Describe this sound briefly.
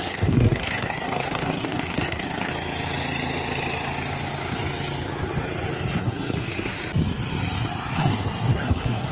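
An engine running steadily at idle under people talking.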